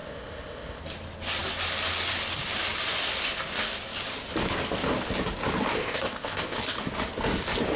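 Packaging rustling and crinkling as it is handled and searched through. It starts about a second in and gets busier from about halfway, with many sharp, irregular crackles and small knocks.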